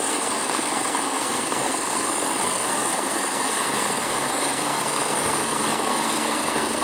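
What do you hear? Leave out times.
2012 MBB-BK117 C-2 (EC145) helicopter running on the ground with its rotor turning.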